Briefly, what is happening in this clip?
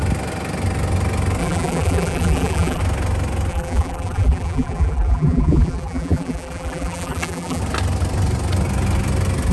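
Toyota 1KZ-TE 3.0-litre four-cylinder turbo diesel running at a steady idle with a diesel clatter, with a few short low thumps along the way.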